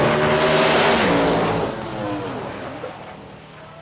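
Drag race cars under full throttle running down the strip, loudest about a second in, then the engine note drops in pitch and fades as they pull away downtrack.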